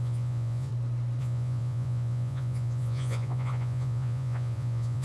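Chewing and biting on mandarin segments, with soft wet clicks as the peeled fruit is pulled apart: a few together about three seconds in and a sharp click near the end. A steady low hum sits underneath.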